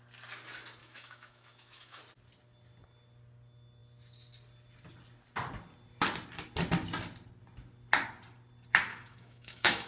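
A ring of keys jangling and clinking in several bursts as a key is worked in an elevator's in-cab fire operation key switch, over a steady low hum. The sound cuts off suddenly near the end.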